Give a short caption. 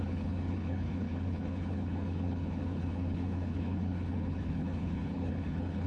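GM LS V8 swapped into a Pontiac Trans Am idling steadily, heard at the open engine bay, just after its first start following seven months of storage.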